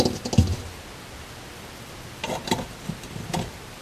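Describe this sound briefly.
Light clicks and scrapes of plastic sink drain parts being handled: a plastic extension tube carrying a slip nut and washer is pushed up onto the sink tailpiece and the nut is threaded on by hand. The sounds come in scattered bunches.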